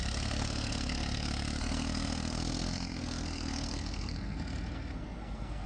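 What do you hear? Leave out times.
Diesel engines of a JCB 3DX backhoe loader and a Massey Ferguson tractor running steadily as the backhoe digs and loads soil.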